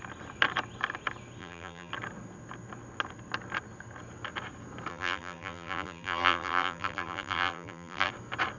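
Light metallic clinks and clicks of a steel washer and nut being fitted onto a 1/2-inch carriage bolt by hand. They come in scattered runs, busier past the middle.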